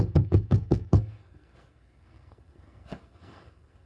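A quick, even run of thumps, about six a second, from running footsteps and a jostled handheld camera, stopping after about a second. A single knock comes about three seconds in.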